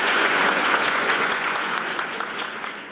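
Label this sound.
applause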